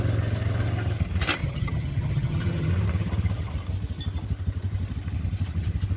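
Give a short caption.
Quad bike (ATV) engines idling and running steadily, with a few sharp clicks.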